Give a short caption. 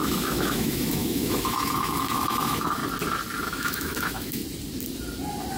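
Tea poured from a metal teapot into small glass tea glasses: a thin trickle with a faint ringing tone as the glasses fill, and a few light clicks of glass and metal.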